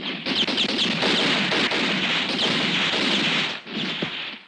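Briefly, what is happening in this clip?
Hoofbeats of a band of horses galloping.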